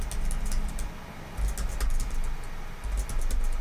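Computer keyboard keys clicking in an irregular run of separate presses, as in repeated undo shortcuts, with dull low thuds underneath.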